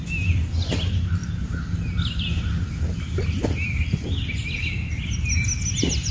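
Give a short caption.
Birds singing, with many short chirps and trills, over a steady low rumble.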